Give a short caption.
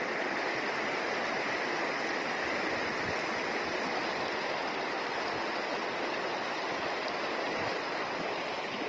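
Shallow mountain river running over stones and gravel: a steady rushing babble of water.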